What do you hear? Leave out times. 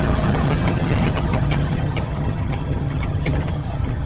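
Vehicle driving slowly on a rough dirt track.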